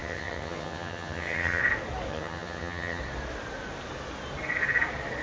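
Short, high, rapidly pulsed frog-like trills, heard twice a few seconds apart (about one and a half seconds in, and near the end), over a steady background hiss.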